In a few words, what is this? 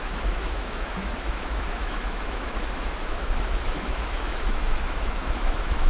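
river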